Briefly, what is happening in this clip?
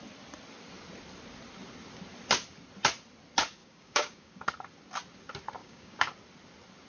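Blows from a hand tool on wood.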